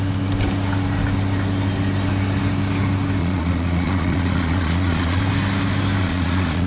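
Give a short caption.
Large engine of a heavy machine running steadily at a constant speed, with an even hum that neither rises nor falls.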